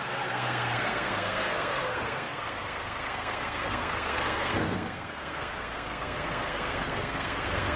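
Diesel engine of a McCormick loader tractor running as the tractor drives up, with the engine note falling and then rising again in the middle.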